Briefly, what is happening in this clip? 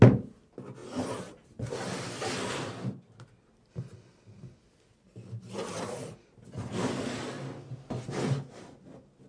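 Plywood scraping and rubbing against wood and frame as a sole panel is worked and handled.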